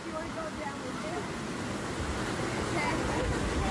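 Creek water rushing steadily down a sloping rock slab, a natural water slide. Faint distant voices, with a low rumble in the second half.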